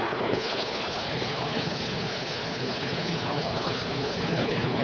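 Sankosha DF-550U garment finisher running with a steady, loud rush of air and hiss, which gets fuller and brighter suddenly about half a second in.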